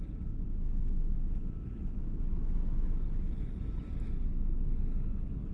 Quillebeuf-sur-Seine, France - Boat on the Seine river
A big boat transporting gas is passing by on the Seine river.
22 July, 11:00